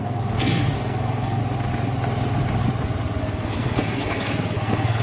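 Honda Activa scooter's small single-cylinder engine running steadily at riding speed, heard from the pillion seat, with road and wind noise over it.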